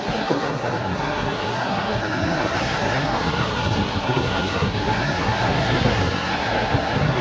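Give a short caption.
Airbus A350-900 airliner's Rolls-Royce Trent XWB jet engines running steadily as it comes in to land, a continuous noise with a faint whine in it.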